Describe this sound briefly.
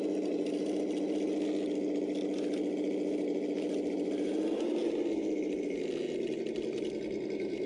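Traxxas TRX-4 RC crawler's electric motor and gear drive whining steadily as it crawls over rock.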